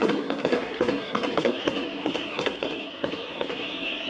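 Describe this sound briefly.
Fireworks going off in a continuous rapid barrage of bangs and crackles.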